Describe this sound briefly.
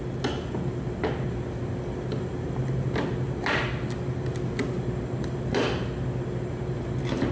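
Raw chicken and a boning knife knocking on a plastic cutting board while a whole chicken is cut into pieces: about seven scattered sharp knocks.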